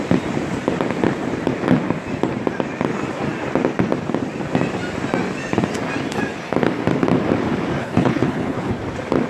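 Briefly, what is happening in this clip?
Aerial fireworks display: shells bursting in a rapid, continuous barrage of bangs and crackles over a constant low rumble.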